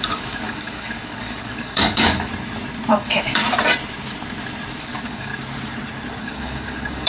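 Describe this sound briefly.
Metal spoon stirring cooked rice in an aluminium pot, clinking and scraping against the pot with a few sharp clanks.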